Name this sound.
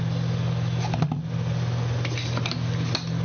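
hum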